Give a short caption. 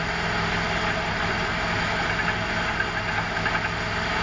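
Race car's V8 engine heard from inside the cockpit, running at steady, unchanging revs with no revving up or down.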